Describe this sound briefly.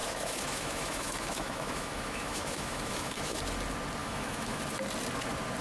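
Pet rats scrabbling and rustling through shredded paper bedding.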